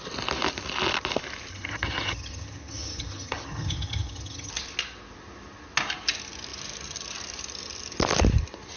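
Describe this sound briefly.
A die-cast toy car being handled and pushed across a hard countertop: faint rubbing and rustling.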